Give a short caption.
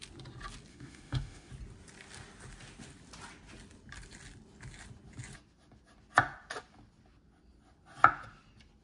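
A chef's knife cutting kabocha squash on a wooden cutting board: light cuts and scrapes.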